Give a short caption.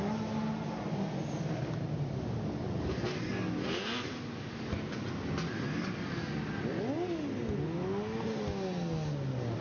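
Several car engines revving up and falling back again and again, with cars driving past.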